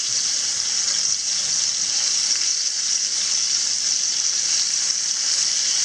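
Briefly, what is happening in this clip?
Battered snowshoe hare pieces frying in hot oil in a cast-iron skillet: a steady, loud sizzle.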